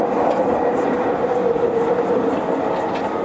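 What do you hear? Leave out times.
JR East E231 series Yamanote Line electric train running, heard inside the passenger car: steady wheel and rail noise with a few clicks over rail joints. The traction motors' whine falls slowly in pitch as the train slows.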